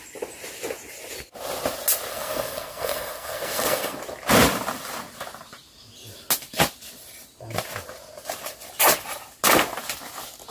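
Dong leaves being picked by hand in dense undergrowth: irregular rustling of the large leaves, broken by about seven sharp snaps or cracks.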